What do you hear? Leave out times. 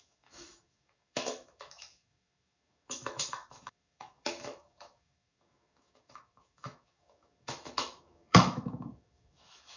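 Handling of plastic skincare bottles: scattered clicks, taps and rustles as caps and pumps are worked and bottles are picked up and set down.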